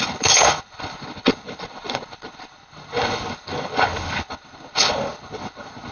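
Grosgrain ribbon and a metal ruler being handled on a cutting mat: light scattered tapping and rustling, with a sharp click about half a second in and another near five seconds.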